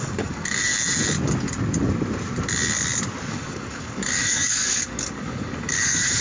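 Fishing reel being cranked in four short spurts about a second and a half apart as a fish is reeled in, each spurt a high-pitched whir. Steady wind and water noise run underneath.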